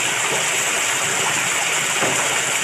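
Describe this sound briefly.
Beef and onions frying in oil in a pan, a steady sizzling hiss.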